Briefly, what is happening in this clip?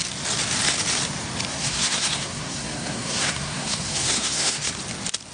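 Dry oak and bay leaves crunching and crackling as they are handled and crumpled by hand to use as fire-lighting tinder.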